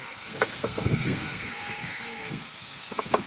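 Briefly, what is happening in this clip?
Handheld power tool working wood, with a hissing grind and a motor pitch that wavers as it is pressed against the work, and scattered sharp clicks.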